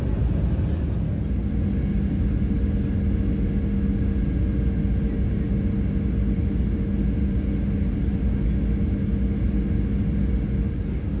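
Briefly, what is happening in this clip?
Cabin noise inside a Boeing 737-400 in flight: the steady rush of air and the drone of its CFM56-3 engines.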